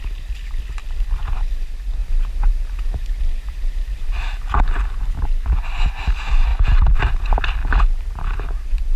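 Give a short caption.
Irregular clicks and crunches of steps on a stony trail over a steady low rumble.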